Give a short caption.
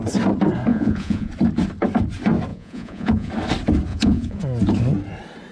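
Quick clicks, knocks and rattles of a plastic wiring connector and its wires being worked loose and pulled out through an opening in a car door's inner panel.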